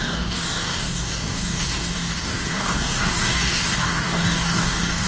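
Steady hiss and splash of water spraying from a hose nozzle onto a refrigerated display case's evaporator coil and into water standing in the drain pan, whose drain is plugged with slime. A steady low hum runs underneath.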